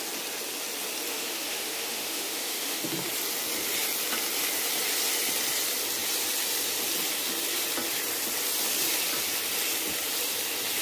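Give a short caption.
Sliced tomatoes, onions and chillies frying in a non-stick wok, giving a steady sizzle.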